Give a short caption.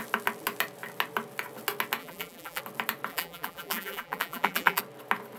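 Metal spatula stirring and breaking up shrimp paste as it toasts in a little oil in a metal wok, making a quick, irregular run of light clicks and crackles.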